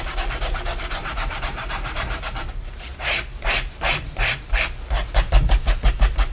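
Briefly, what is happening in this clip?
Garant Silka fountain pen nib scratching across paper as it draws loops and lines: a faint, steady scratching.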